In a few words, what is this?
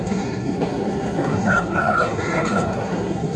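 rooster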